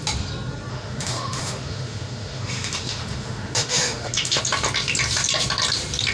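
Cooking oil heating in a nonstick wok, quiet at first with a few light clicks, then starting to crackle and sizzle about halfway through and growing louder toward the end as the oil gets hot.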